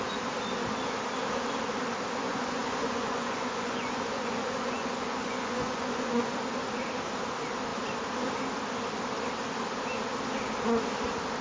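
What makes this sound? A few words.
bee swarm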